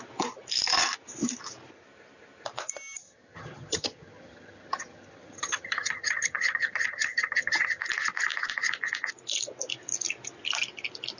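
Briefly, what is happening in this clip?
A run of close-up kitchen handling sounds: clinks and knocks of glassware and a lid, with a few short noisy stretches.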